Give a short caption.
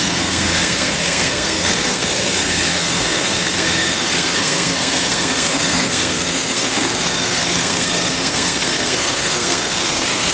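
Loud, steady machinery running in a boat's engine room.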